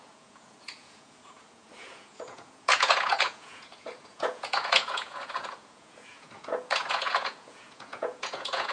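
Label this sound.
computer keyboard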